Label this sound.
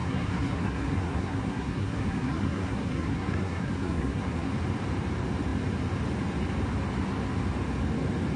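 boat engine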